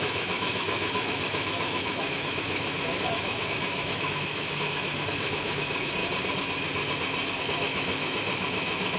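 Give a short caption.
Stand-mounted diamond core drill running steadily under load, its core bit grinding through a 22.5 cm thick precast concrete wall in a continuous hissing drone.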